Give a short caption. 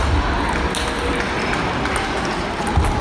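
Busy table tennis hall: scattered sharp clicks of table tennis balls being struck and bouncing on tables all around, over a steady background murmur, with a couple of dull thuds.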